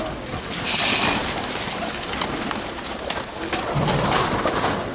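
A flock of domestic diving pigeons landing and moving about on the ground: wing flaps throughout, with a loud flurry of wings about a second in, and pigeons cooing.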